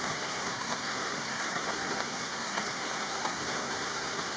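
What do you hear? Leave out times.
Steady rain: an even hiss with a few louder drop taps now and then.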